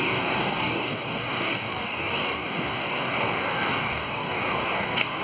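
Steady rush of wind on the microphone mixed with road and traffic noise while moving slowly through a busy street.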